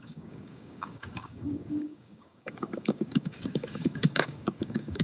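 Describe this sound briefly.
Typing on a computer keyboard: scattered key clicks.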